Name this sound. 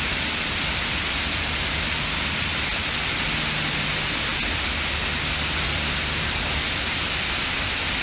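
waterfall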